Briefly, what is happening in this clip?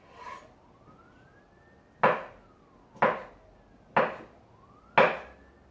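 Kitchen knife cutting boiled potato on a wooden cutting board.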